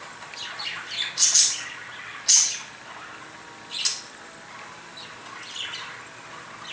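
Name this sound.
budgerigar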